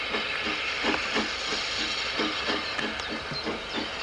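Steam tank locomotive approaching slowly: a steady hiss of steam with soft, repeated chuffs about three a second.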